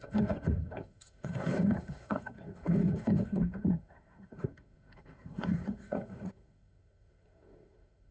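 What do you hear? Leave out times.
Plastic car parts being handled and fitted by hand: a run of irregular plastic knocks, clicks and rubbing as a windshield washer reservoir and plastic retaining clips go into place.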